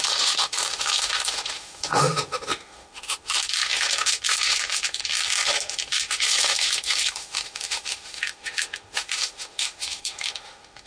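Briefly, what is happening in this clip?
Small handling sounds.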